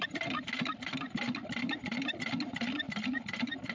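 Small Chinese diesel engine running steadily while it drives a well water pump, with a rapid, even knocking beat.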